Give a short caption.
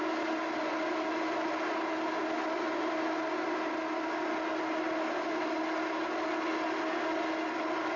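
Salish-class ferry's machinery running with a loud, steady hum: a strong low tone with several higher tones stacked above it, over a hiss.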